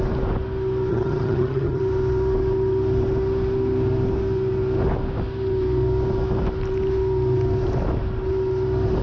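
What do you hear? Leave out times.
Motorboat engine running steadily under way with a constant drone, while the hull slaps through choppy waves in irregular thuds and splashes.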